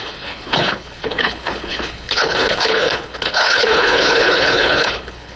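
Rotary desk telephone being used: the dial turned and spinning back with a quick run of about ten clicks, then a steady tone on the line for about a second and a half. This is the call to the long-distance operator.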